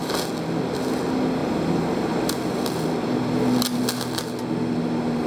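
DC-negative TIG welding arc on aluminum, fed with a flux-coated aluminum stick electrode as filler: a steady buzzing hiss with scattered sharp crackles.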